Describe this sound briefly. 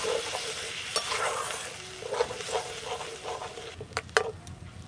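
Coconut milk poured into a hot wok of spice paste fried until the oil has separated.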